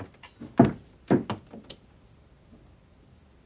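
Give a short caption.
A door being opened: a series of short knocks and thuds.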